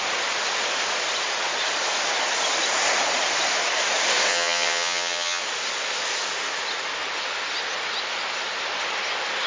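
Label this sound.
aircraft engine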